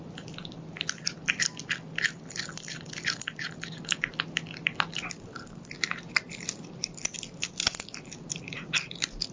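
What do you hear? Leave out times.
A cat gnawing and chewing a raw chicken drumstick, a rapid, irregular run of crunching, clicking bites as its teeth work the meat on the bone.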